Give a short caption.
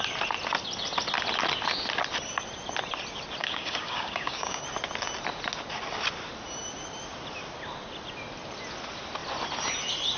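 Outdoor ambience with a steady background hiss and birds chirping now and then.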